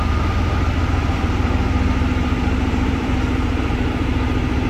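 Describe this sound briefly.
Diesel engines of a Plasser & Theurer TG 80-M track maintenance vehicle and a coupled track machine running steadily as they pass and move away, slowly growing quieter.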